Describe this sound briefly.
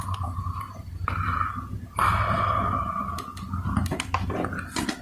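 Soft clicks and rustles of a phone being handled close to its microphone.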